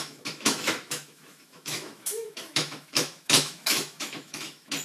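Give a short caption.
Wooden toy trains knocking and clacking against each other and the wooden track on a play table.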